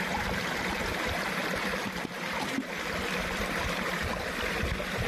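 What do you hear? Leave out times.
Shallow stream water running steadily over rocks.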